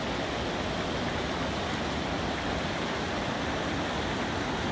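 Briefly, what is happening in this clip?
Water rushing steadily over a river weir.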